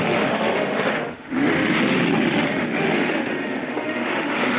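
A toy train coach pushed by hand and rolling over a hard floor right beside the microphone, giving a loud rumble. It breaks off briefly about one and a half seconds in, then rolls on.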